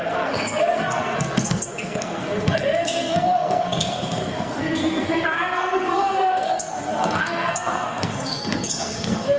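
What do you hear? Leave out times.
Live futsal game sound in a large, echoing sports hall: the ball kicked and bouncing on the wooden court, with players' shouted calls throughout.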